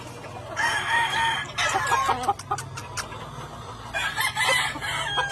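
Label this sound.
rooster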